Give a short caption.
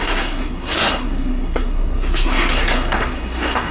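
Paper envelope being opened and handled: a series of crisp rustles.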